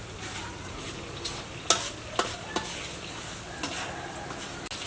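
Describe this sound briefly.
A metal spoon stirring in small bowls of dipping sauce, with scattered sharp clinks of spoon on bowl over a steady crackling hiss.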